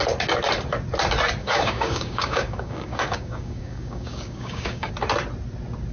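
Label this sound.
plastic toys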